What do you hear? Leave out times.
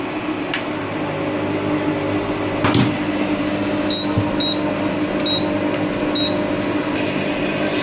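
Portable induction hob beeping four short, high beeps as its power knob is turned through the heat settings, over the steady low hum of the hob running. Two sharp knocks come earlier.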